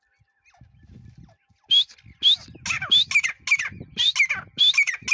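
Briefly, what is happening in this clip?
Grey francolin calling.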